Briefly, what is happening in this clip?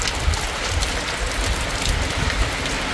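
Steady rain falling: an even hiss with scattered sharp taps of single drops.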